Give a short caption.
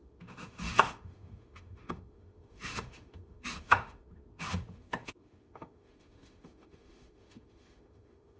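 A kitchen knife cuts a green apple on a bamboo cutting board in a run of about seven separate chops.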